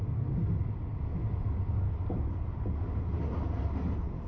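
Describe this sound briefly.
Tobu Railway electric local train running along the track, heard from inside the front car: a steady low rumble of wheels on the rails with occasional clacks.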